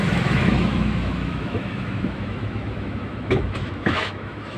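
A low vehicle rumble that fades away, then two sharp metal clanks about three and a half and four seconds in as a long jack-handle rod is worked to lower a car's spare tyre.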